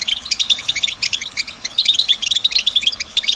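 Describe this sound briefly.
European goldfinch twittering calls (the 'tbtib' chatter): a dense, unbroken run of quick high chirps and trills.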